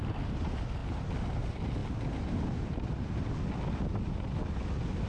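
Wind rushing and buffeting on an action camera's microphone as a snowscoot runs down a groomed ski slope: a loud, steady rumble, mixed with the hiss of the snowscoot's skis sliding over the snow.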